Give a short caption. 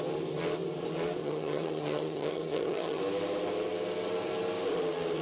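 Four speedway bikes' 500cc single-cylinder methanol engines revving together at the starting gate, several engine notes layered and held high.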